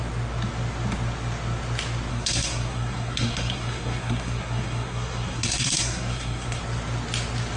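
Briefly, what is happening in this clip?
Hand socket ratchet clicking in about nine short bursts with pauses between, as the cap bolts of a connecting rod are run down onto a VW crankshaft journal. A steady low hum runs underneath.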